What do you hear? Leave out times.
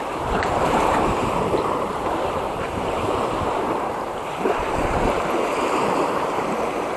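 Shallow surf washing up and draining back over a sandy beach, a steady rushing wash.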